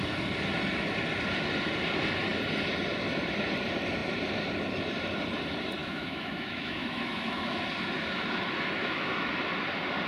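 Sulzer-engined 060-DA diesel-electric locomotive running with a steady engine drone as it approaches hauling a train of tank wagons.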